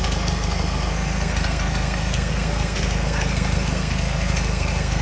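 Fire truck's engine idling steadily, a low, even rumble.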